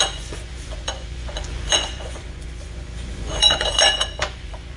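Metal pipe clinking against the pump's steel shaft and bearing as it is slid over the shaft as a pressing sleeve: a few sharp, ringing metallic clinks at the start, one about two seconds in, and a quick cluster around three and a half to four seconds.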